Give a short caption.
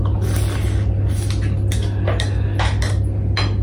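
Spoon and fork clicking and scraping against ceramic bowls and a plate during a meal, with chewing between the clicks. A steady low hum runs underneath.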